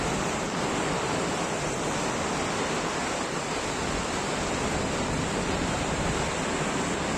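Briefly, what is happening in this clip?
Heavy nor'wester rain pouring down in a steady, loud, even rush with no let-up.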